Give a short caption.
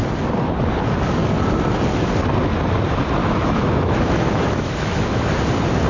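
Wind rushing over the camera microphone of a paraglider in flight.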